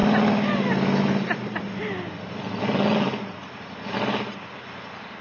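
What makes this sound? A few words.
truck engine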